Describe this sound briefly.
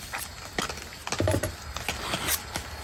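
Light knocks and clinks of coffee gear being handled on a wooden table: a stainless steel pour-over dripper set on its stand and a hand coffee grinder taken apart.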